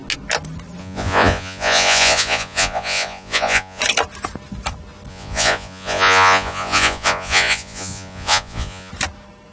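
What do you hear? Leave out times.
Screws being undone with a hand screwdriver and plastic cover panels being handled and lifted off a metal equipment chassis: a run of irregular clicks, knocks and scrapes.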